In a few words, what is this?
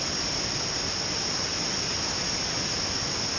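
waterfall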